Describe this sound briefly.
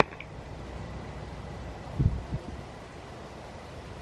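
A slingshot bow shooting arrows.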